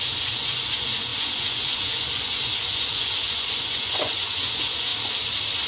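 Masala of onion, ginger-garlic-tomato paste and spices sizzling steadily in oil in a cooking pot as it is fried down.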